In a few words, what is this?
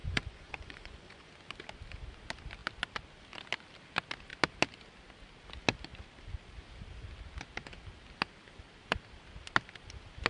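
campfire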